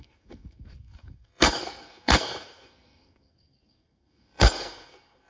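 Four pistol shots in two pairs, each a sharp crack with a short ringing tail. The pairs come about two seconds apart, and the shots within each pair are under a second apart.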